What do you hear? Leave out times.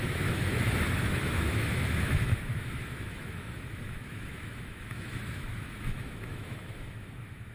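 Snowboard sliding through powder snow.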